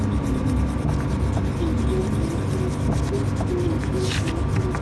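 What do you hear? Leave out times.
A coloured pencil scratching and rubbing steadily across notebook paper as it shades in colour.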